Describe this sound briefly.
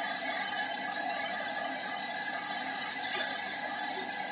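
Vacuum cleaner running with a steady high whine.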